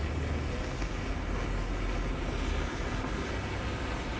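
A cake soaked in liquid oxygen burning in a metal tray, giving a steady rushing flame noise, with one faint tick about three seconds in.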